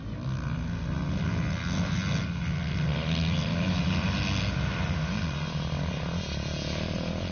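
Motocross bike engines running hard, growing louder to a peak about three and a half seconds in and then fading, as bikes pass by.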